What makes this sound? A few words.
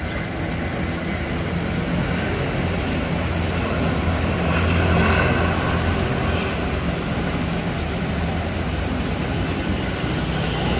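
water outfall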